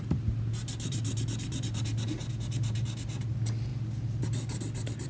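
Felt-tip marker scribbling on paper in quick back-and-forth strokes, colouring in a filled area, in two spells: the first from about half a second in, the second near the end.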